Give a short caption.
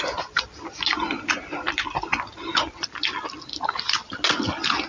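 A person chewing mouthfuls of rice and curry, picked up close on a lapel microphone: faint, irregular wet clicks and soft crunches.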